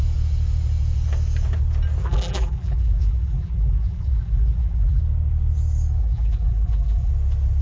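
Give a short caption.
Grapple truck's engine running steadily with a low rumble while it drives the hydraulic knuckle-boom crane and grab.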